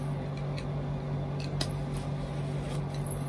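A small cutting tool snipping and scratching at a box's wrapping, giving a few irregular light clicks over a steady low hum.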